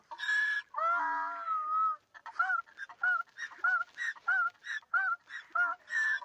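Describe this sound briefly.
Donkey braying: a long first call.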